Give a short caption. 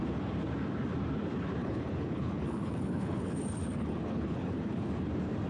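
CSX manifest freight train's cars rolling past close by: a steady loud rumble of steel wheels on rail with rapid clickety-clack over the rail joints.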